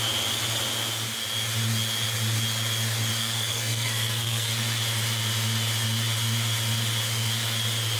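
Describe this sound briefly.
150 mm orbital sander with a 120-grit Norton Blaze disc sanding a timber board, run with dust extraction drawing through its hose. It is a steady motor hum with a high whine over a hiss of abrasive and air.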